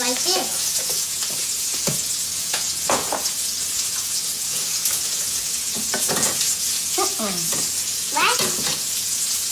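Food frying in a pan, a steady sizzle throughout. Over it are a few short vocal sounds with sliding pitch and a couple of sharp clicks.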